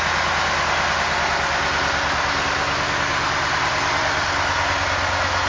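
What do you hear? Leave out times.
Yamaha Raider S's 1854 cc air-cooled V-twin idling steadily.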